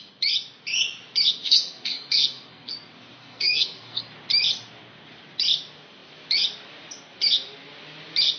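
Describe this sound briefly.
A caged group of Fischer's lovebirds calling.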